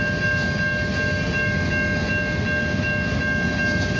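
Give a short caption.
Norfolk Southern manifest freight train's cars rolling past: steady rumble of wheels on rail with a constant high-pitched wheel squeal.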